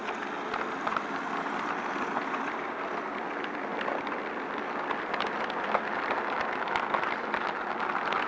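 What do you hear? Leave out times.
HO scale model freight cars rolling past on the next track.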